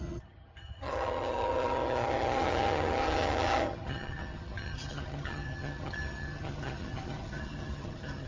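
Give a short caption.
Freight diesel locomotive's multi-chime air horn.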